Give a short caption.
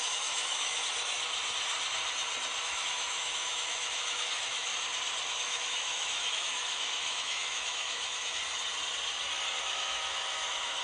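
Model train of empty coal hopper cars rolling along the layout track: a steady mechanical clatter and whir of many small wheels and the locomotives' drive gears, with a thin steady whine underneath.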